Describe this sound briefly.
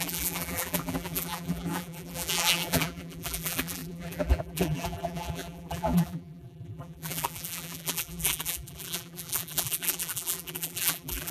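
Shrink-wrapped cardboard trading card box being unwrapped and torn open by hand: plastic wrap crinkling and tearing, and cardboard ripping.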